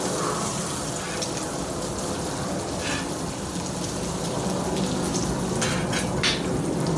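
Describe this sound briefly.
Diced bacon and hash browns sizzling on a hot Blackstone flat-top griddle, a steady crackle that slowly grows louder.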